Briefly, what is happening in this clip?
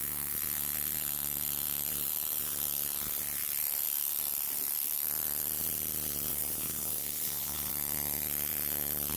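Coil tattoo machine buzzing steadily as its needle works into the skin.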